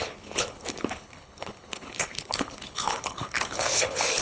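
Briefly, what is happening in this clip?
Biting and chewing of Goobne's sauce-coated Mala Volcano roasted chicken wings and drumsticks: irregular crunches that come thick and fast.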